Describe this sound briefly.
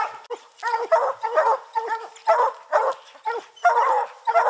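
A pack of bear hounds barking treed at a black bear up a tree: a continuous, overlapping chorus of quick chop barks with longer drawn-out bawls mixed in.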